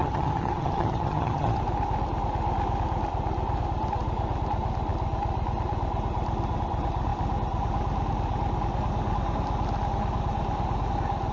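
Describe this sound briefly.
Motorcycle engine running under way at a steady loudness.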